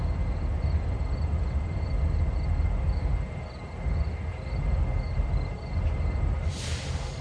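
Norfolk Southern diesel locomotives approaching slowly with a low, steady engine rumble. A short hiss comes near the end, and insects chirp faintly in an even rhythm.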